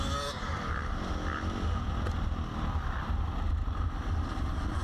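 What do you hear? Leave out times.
Motocross bike's engine revving up and down as the throttle opens and closes, with heavy wind rumble on the microphone.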